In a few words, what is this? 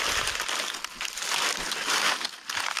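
dry leaves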